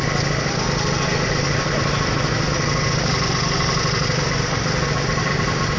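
Gilera Runner SP scooter engine idling steadily while stopped, an even low hum with no revving.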